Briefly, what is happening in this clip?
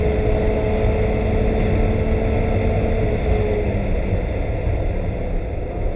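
Spec Miata race car's four-cylinder engine heard from inside the cockpit.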